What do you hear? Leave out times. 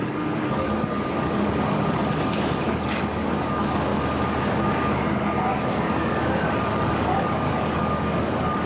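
Steady downtown street noise.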